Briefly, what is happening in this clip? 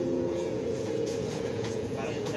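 Busy restaurant room noise: indistinct voices over a steady background hum, with a few held tones running through it.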